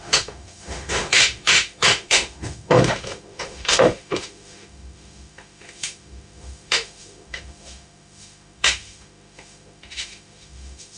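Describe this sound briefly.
Irregular sharp clicks and taps of a knife blade working against a plastic broom-handle socket, prying and cutting out a stuck stub of wooden handle.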